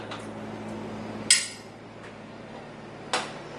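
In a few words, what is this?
tongs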